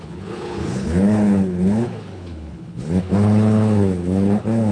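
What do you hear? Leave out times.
Suzuki Jimny off-roader's engine revved hard in repeated pushes, its pitch rising and falling as the 4x4 works through deep mud.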